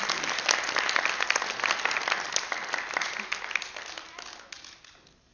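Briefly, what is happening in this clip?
Audience applauding, many hands clapping.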